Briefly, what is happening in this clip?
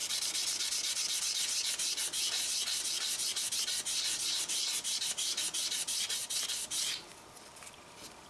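Sanding sponge rubbed quickly back and forth along a plastic model kit chassis rail, a dry scratchy hiss of rapid strokes, taking down a mould seam line.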